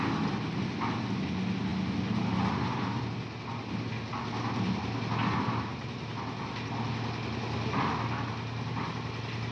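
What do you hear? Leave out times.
Concrete mixer's engine running steadily.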